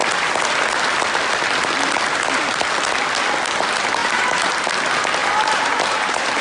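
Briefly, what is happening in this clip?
Theatre audience applauding steadily after an opera duet, a dense patter of clapping.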